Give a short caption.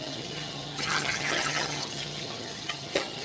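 Watery broth in an aluminium cooking pot being stirred with a steel ladle.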